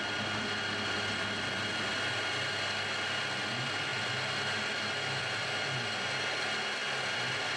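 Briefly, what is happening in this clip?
CNC milling machine spindle running at 3000 RPM, a two-flute quarter-inch end mill cutting through a thin sheet-metal panel, with the hiss of a coolant spray at the cutter. A steady machine whine with several held tones.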